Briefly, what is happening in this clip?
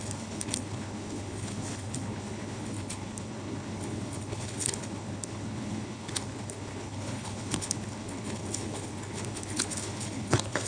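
Small foil-backed Lotte Xylitol gum wrapper being folded and creased between fingertips: faint, irregular crinkles and ticks over a steady low hum.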